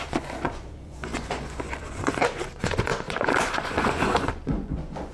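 Plastic pouch of dog treats picked up and handled, its packaging crinkling in irregular bursts of crackles that die away near the end.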